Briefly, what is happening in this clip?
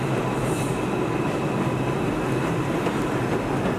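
Subway train running through the station.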